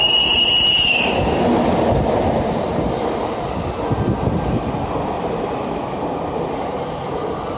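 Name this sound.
train whistle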